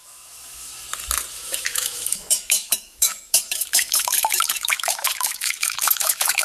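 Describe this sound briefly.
Eggs cracked and dropped into a glass mixing bowl.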